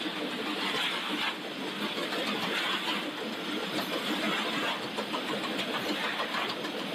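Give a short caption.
Snack production line machinery running.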